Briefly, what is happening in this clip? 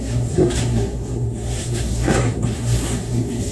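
Cloth wiping and rubbing over a wooden office desktop in repeated strokes, with a few sharp knocks against the desk.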